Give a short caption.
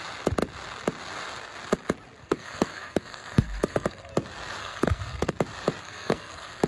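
Aerial fireworks display: dozens of sharp bangs from bursting shells, coming at an uneven pace, over a continuous noisy crackle.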